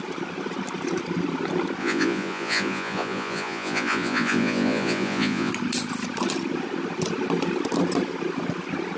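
Scattered sharp plastic clicks and scrapes from a thin plastic opening card being worked between a smartphone's frame, battery and display. Underneath is a steady low hum.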